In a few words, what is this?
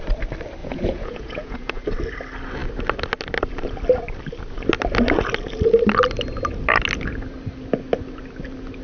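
water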